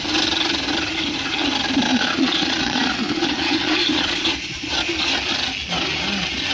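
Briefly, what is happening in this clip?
Motorized equine dental burr (power float) running inside a horse's mouth, a steady motor hum with a harsh grinding hiss as it files the teeth, wavering and pausing briefly a few times.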